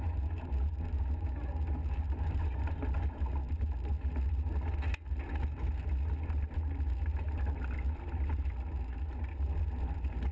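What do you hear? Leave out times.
Strong wind buffeting the microphone of a camera mounted on a Nacra 5.8 catamaran sailing fast, a loud steady rumble, with water rushing along the hull beneath it.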